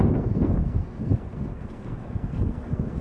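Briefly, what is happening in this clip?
Wind buffeting a handheld camcorder's microphone on an open ship's deck.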